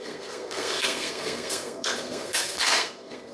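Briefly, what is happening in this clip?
Wooden clothes hangers with metal hooks knocking and clattering as they are handled and one is taken off the set. A series of irregular sharp knocks.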